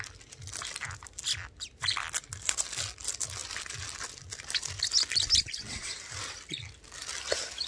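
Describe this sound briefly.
A plastic garbage bag rustling and crinkling in repeated bursts.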